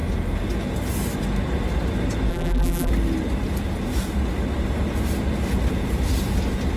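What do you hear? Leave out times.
Car driving slowly along a dirt road, heard from inside the cabin: a steady low rumble of engine and tyres on gravel, with a few faint ticks.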